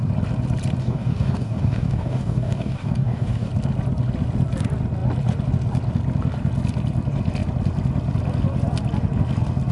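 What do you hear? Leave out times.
A boat's motor running steadily, a constant low drone with no change in speed.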